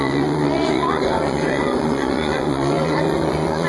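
Crown Supercoach Series 2 bus engine running steadily as the bus drives, heard from inside the passenger cabin, with voices faint in the background.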